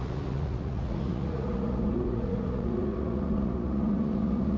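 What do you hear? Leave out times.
Chevrolet Colorado ZR2 Bison pickup driving on beach sand.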